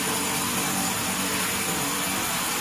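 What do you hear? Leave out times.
Vertical band sawmill ripping a timber beam as the carriage feeds it through the blade: a steady, hissy sawing noise over the running machine.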